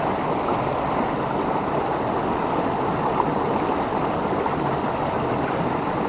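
Fast-flowing river current rushing steadily.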